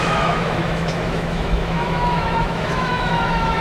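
Stadium crowd ambience with a steady low hum, with faint drawn-out high tones that fall slightly in pitch, heard mostly in the second half.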